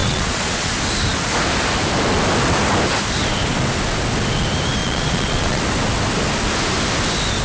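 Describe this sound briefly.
Loud, steady wind rushing over the microphone of a camera on a moving motorcycle at road speed, covering everything else. Now and then a faint high whistle wavers through it.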